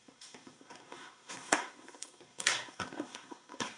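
A cardboard box being handled and cut open with scissors: a few short scraping rustles of cardboard and packaging.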